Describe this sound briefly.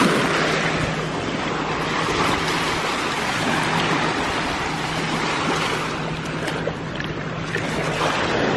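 Small waves washing in over sand in the shallows, surging several times, with wind buffeting the microphone and a steady low hum underneath.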